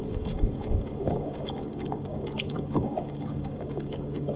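Boat motor running steadily as the boat creeps along, with a low, even hum that settles about one and a half seconds in and scattered light ticks and splashes over it.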